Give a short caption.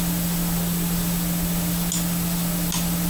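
Steady electric hum from a small electric motor fed through an inverter and rectifier, turning a generator on its shaft, with five sharp ticks at uneven spacing.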